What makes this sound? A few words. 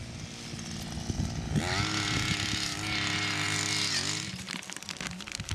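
power tool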